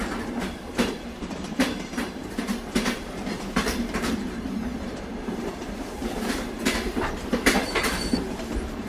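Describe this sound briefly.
Freight train cars rolling past: a steady rumble with steel wheels clicking irregularly over the rail joints.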